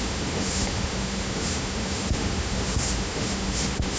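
Dry-erase marker writing on a whiteboard: short, scratchy strokes in quick succession, with a few light knocks, the loudest about three and a half seconds in.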